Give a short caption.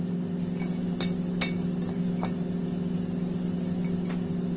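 Steady low hum.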